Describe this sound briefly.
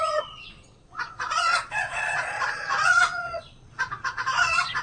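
Rooster crowing.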